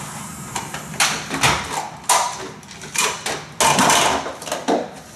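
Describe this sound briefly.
Nerf Hail-Fire motorized blaster firing foam darts in rapid bursts, a dense clatter of clicks with short pauses between bursts. Darts land on the hard floor and the magazine mechanism clicks.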